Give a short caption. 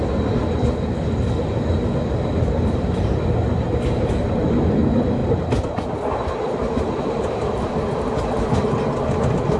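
Narrow-gauge (750 mm) steam-hauled train running along the track: a steady rolling rumble of coaches and wheels on the rails, with a sharp click from the wheels now and then.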